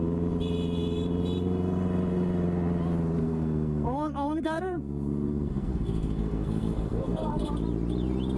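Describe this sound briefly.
Benelli 600i inline-four motorcycle engine with a loud exhaust, revved again and again so its pitch rises and falls.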